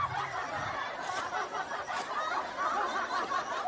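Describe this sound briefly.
Many people laughing and snickering together in a steady, continuous stream of laughter.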